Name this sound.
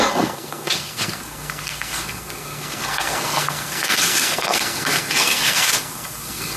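gun case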